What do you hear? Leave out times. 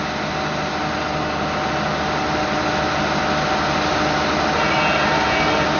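Twin ALCO diesel locomotives, a WDM-3A and a WDM-2, approach at speed, their engines growing steadily louder.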